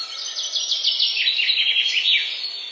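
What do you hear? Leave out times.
Songbird singing: several loud phrases of rapid trilled notes that drop in pitch as they go, separated by pauses with quieter chirps.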